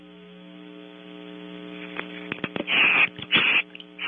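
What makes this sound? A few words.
barn owl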